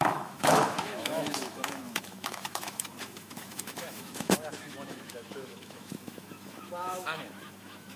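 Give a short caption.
A football struck hard in a penalty kick, a sharp thud followed almost at once by a loud crash of the ball into the goal.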